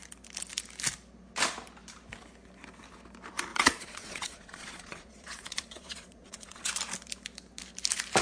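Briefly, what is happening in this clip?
Cardboard Topps hanger boxes of baseball cards being torn open, and the cellophane-wrapped card stacks inside crinkling in the hands. It comes in irregular bursts of tearing and rustling with scattered clicks.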